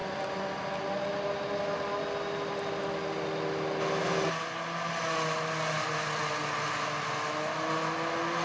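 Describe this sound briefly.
Claas Jaguar 840 self-propelled forage harvester chopping grass, its engine and chopping cylinder giving a steady whine of several tones, with a tractor running alongside.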